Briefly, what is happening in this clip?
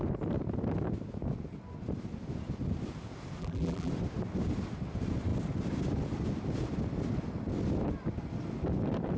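Wind buffeting the camera's microphone, a heavy low rumble that swells and drops in uneven gusts.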